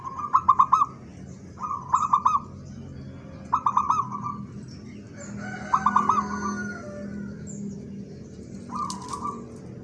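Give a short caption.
Zebra dove singing.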